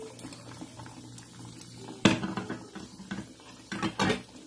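Stainless-steel cooking pot and utensil clinking as squash pieces go into the simmering pot: one sharp metallic clank about two seconds in, then a few lighter knocks near the end.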